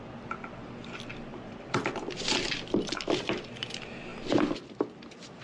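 Small metal BX-to-knob-and-tube termination fittings clinking and clicking against each other as they are set down in a pile. The clinks start about one and a half seconds in and come in a quick irregular run, with the loudest knock near the end.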